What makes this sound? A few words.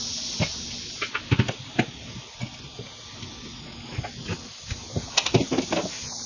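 drill press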